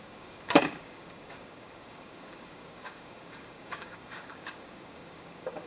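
A carbon arrow shot from a 62-pound English longbow hits a block archery target with one sharp, loud strike about half a second in. Faint ticks and rustles follow, with a few louder knocks near the end.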